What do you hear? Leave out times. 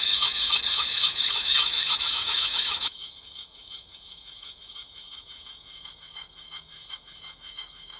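Sharpening stone rubbed in quick strokes along the steel edge of an axe head.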